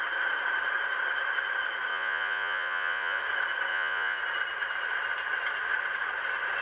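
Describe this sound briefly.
Sound-fitted OO gauge model diesel locomotive idling: a steady diesel engine idle from the model's own small speaker, thin, with little bass.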